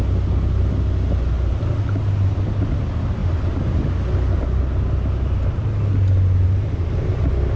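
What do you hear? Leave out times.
Steady low rumble of wind on the microphone from riding along a city street, with motor traffic running alongside.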